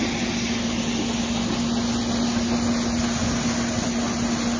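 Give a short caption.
Vintage tractor engine running steadily under load while it pulls and drives a one-row corn picker through standing corn.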